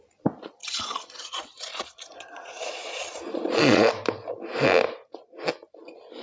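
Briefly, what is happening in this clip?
Thick, feathery freezer frost being scraped and crunched by hand: a run of quick, crisp crackles.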